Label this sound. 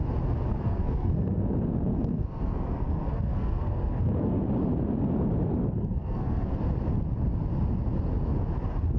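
wind noise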